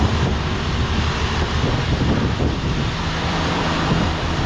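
A motor vehicle's engine running steadily, mixed with loud wind and road noise.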